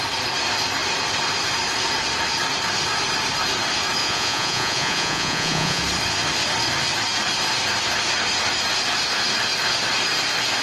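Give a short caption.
Steady, fast mechanical clatter of workshop machinery running, a dense rattle of rapid ticks like gears and ratchets, with no pauses.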